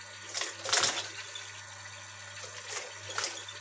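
PVC tarpaulin crinkling and rustling in a few short bursts, loudest about a second in, as it is handled and pushed under the foot of a sewing machine, over a steady low hum.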